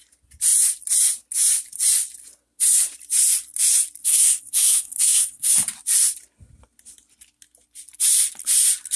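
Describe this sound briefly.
Hand trigger spray bottle misting water onto plant leaves.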